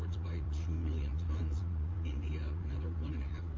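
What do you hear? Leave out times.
Car driving on a wet highway, heard from inside the cabin: a steady low road and engine drone, with a radio voice talking faintly underneath.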